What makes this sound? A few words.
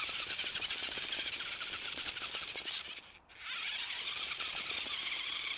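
RC car motor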